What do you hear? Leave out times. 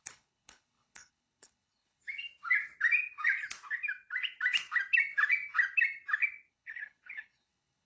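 Yellow-vented bulbul singing in bubbly, chattering phrases, in several bouts with pauses between them.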